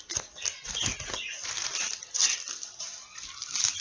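Crinkling and rustling of packaging and craft items being handled, with pet budgerigars chirping in the background.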